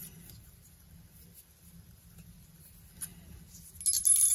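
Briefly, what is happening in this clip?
Small metal clicks and clinks of a lens mount adapter, its tiny screws and a small screwdriver being handled against the lens mount.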